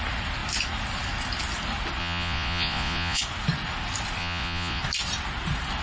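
Close-up eating sounds of rice being eaten by hand: four short, wet clicks and smacks of the mouth and fingers, the loudest near the end, over a steady low hiss.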